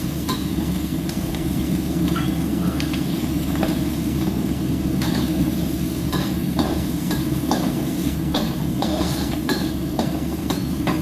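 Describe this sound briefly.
Metal spatula scraping and knocking against a wok as food is stir-fried in it.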